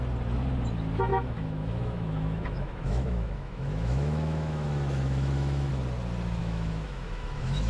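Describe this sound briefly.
A vehicle engine running steadily.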